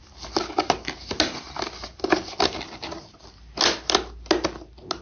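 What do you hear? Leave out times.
Plastic clicks, knocks and crinkling as a dust bag is fitted into the bag compartment of a Bosch Ergomax vacuum cleaner.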